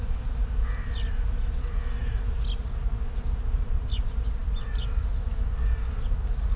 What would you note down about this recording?
09:31 Berlin, Tempelhofer Feld - field ambience at morning